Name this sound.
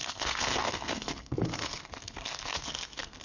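plastic wrapper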